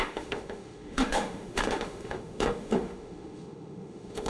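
Small screwdriver turning a tiny screw to fasten a foot onto a Coleman camp stove's metal body: about ten irregular clicks and scrapes, with a pause before the last one near the end.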